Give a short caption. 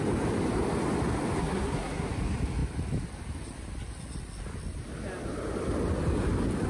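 Ocean surf breaking and washing up the beach, with wind rumbling on the microphone.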